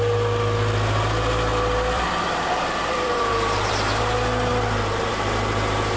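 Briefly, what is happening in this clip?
The Volvo EWR150E wheel excavator's diesel engine runs steadily under load while it drives the rotating snow-sweeper brush. A slightly wavering whine sits over the engine.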